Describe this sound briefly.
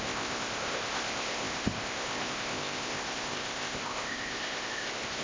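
Steady rushing noise of surf.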